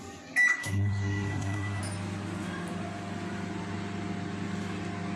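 LG microwave oven: a short keypad beep with clicks about half a second in, then the oven starts up and runs with a steady low mains hum, heating a glass bowl of water on the turntable.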